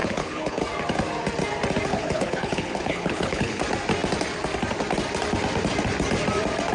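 Fireworks going off in a dense barrage of rapid bangs and crackles, many per second, growing louder toward the end.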